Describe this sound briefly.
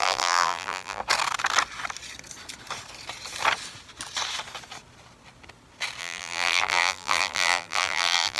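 Scissors cutting through a sheet of printer paper: runs of quick snips with the rasp of the blades, broken by a couple of short pauses.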